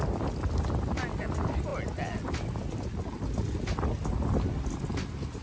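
Wind buffeting a phone microphone outdoors: a loud, steady low rumble, with faint voices under it.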